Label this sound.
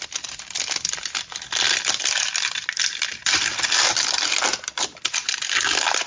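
foil wrapper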